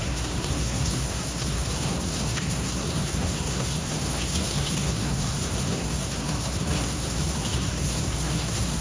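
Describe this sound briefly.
Falling water: a steady splashing hiss with many small drop ticks through it, with a steady low hum underneath.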